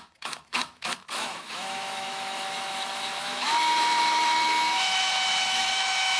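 Power drill with a tile drill bit boring into glossy ceramic wall tile, with no hammer action: a steady whine that starts after a few short clicks, steps up in pitch about three and a half seconds in and shifts again a second later.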